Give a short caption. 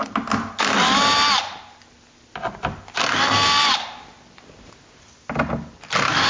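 Cordless driver with a T25 Torx bit backing screws out of plastic threaded inserts, one screw after another.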